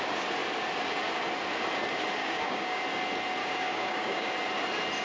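Hankyu Kyo-train electric train running steadily, heard from inside the car: an even rumble of wheels on rail with a steady thin whine.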